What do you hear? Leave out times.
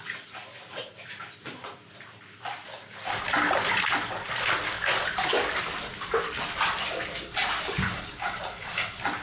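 Water running from a bath tap into a bathtub.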